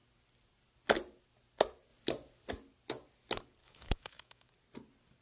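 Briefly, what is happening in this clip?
Purple slime squeezed and pressed by hand, giving sharp pops and crackles at irregular intervals, now singly, now several in quick succession.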